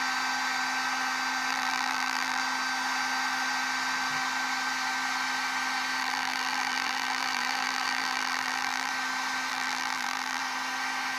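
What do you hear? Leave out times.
Cheap Harbor Freight heat gun running steadily.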